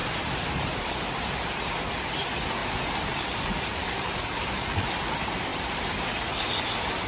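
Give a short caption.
Heavy rain pouring steadily.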